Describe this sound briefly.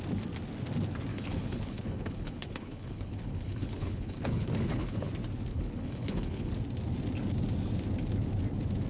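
Rain pattering on a Tesla Model X's windshield and roof, heard from inside the cabin, over the steady hiss and rumble of its tyres on a wet road.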